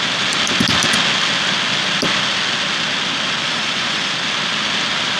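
Computer keyboard keys clicking softly: a quick run of a few keystrokes just after half a second in, then one more key press nearly two and a half seconds in, over steady faint hiss.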